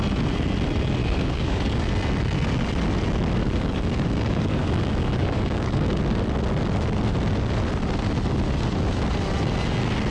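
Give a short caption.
Two-stroke 125cc shifter kart engine running at racing speed, heard through heavy wind noise on the onboard microphone; the sound is loud and steady throughout.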